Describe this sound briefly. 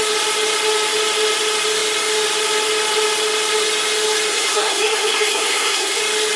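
5-inch random orbit sander with 60-grit paper running steadily as it sands an inlay flush with a wooden board, a constant motor whine.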